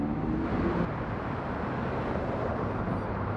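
Lamborghini Aventador's V12 engine accelerating away, its pitch rising for about a second, then cut off abruptly. Steady road traffic noise follows.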